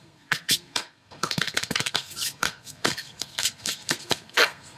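Two people's hands slapping, clapping and snapping in a fast, elaborate handshake: a quick run of sharp slaps, thickest in the middle, with one loud slap near the end.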